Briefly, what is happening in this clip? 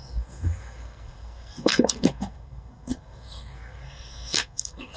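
Knife blade cutting down through a sculpted clay head, giving a series of sharp, crisp clicks and crunches as each slice is pressed off.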